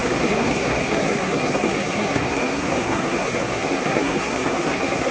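Ninja countertop blender motor running steadily on its low setting, a continuous whir with a steady low hum, blending soaked sea moss and water while the mix is still liquid.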